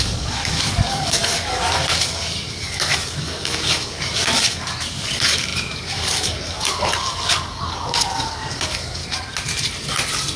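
Fresh leaves being snapped off their stems by hand: a string of small, sharp, irregular snaps, about one or two a second, with a faint rustle of foliage.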